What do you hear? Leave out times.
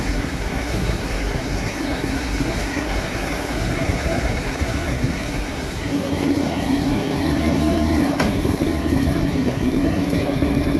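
Heavy construction machinery engines running steadily.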